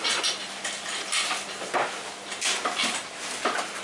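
Irregular light clicks and clinks of objects being handled and moved about, about five or six sharp knocks spread over a few seconds.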